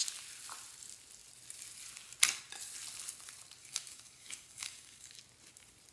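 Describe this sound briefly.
Clear slime and small foam beads being mixed and squeezed together by hand in a glass bowl. The beads crunch and crackle irregularly, with scattered sharp clicks and pops.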